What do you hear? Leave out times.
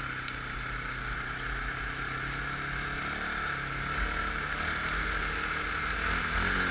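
Off-road vehicle engine running under way across sand, its pitch rising and falling with the throttle, heard from a helmet camera with wind rushing on the microphone.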